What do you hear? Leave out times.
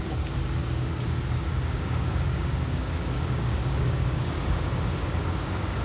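Road noise inside a moving car: a steady low rumble of engine and tyres.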